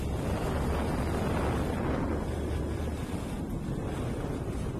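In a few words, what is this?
motorcycle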